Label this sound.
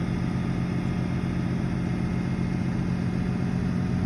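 truck engine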